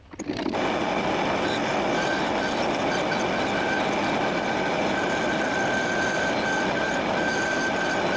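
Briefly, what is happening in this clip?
Small high-speed spindle running with a pointed engraving cutter scribing ruler graduation lines into a metal tap-holder body: a steady machine whine with several held tones.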